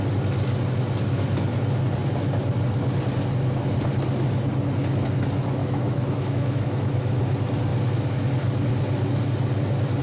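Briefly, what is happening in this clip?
Diesel-electric locomotive engine running steadily under heavy load as the train climbs a steep mountain grade, heard from on board the locomotive. It is a loud, even, deep drone with no change in pitch.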